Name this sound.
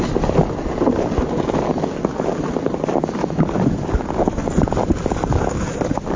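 sled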